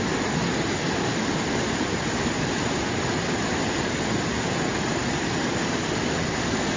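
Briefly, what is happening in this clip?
Mountain stream water rushing and splashing over boulders in a small cascade, a loud, steady, unbroken rush.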